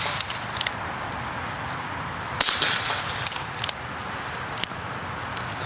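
Two air rifle shots about three seconds apart, each a sharp crack, with several fainter clicks after each, over a steady outdoor hiss.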